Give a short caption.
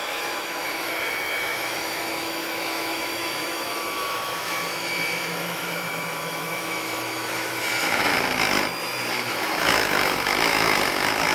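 Portable table saw running and ripping a thin hickory strip lengthwise along a marked line.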